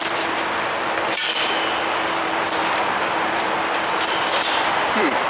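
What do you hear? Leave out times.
Heavy galvanized-wire cattle panel clinking and rattling as it is wrestled by hand into position against metal T-stakes, with a few sharp metallic clinks.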